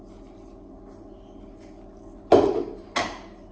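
A faint pour of frothy cocktail into a glass, then two sharp knocks about half a second apart, the first the louder, as a plastic blender jug and a small bowl are set down on a stone countertop.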